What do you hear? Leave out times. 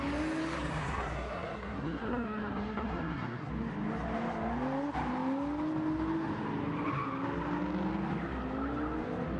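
Volvo 740GL sedan drifting: the engine revs up and down over and over while the tyres squeal.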